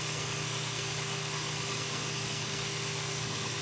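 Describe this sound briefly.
Homemade 2x72 belt grinder, driven by a 1.5 hp Baldor three-phase motor through a VFD, running with no workpiece, a steady hum and whine over a noisy haze.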